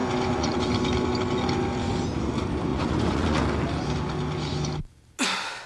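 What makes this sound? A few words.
ambience, breathing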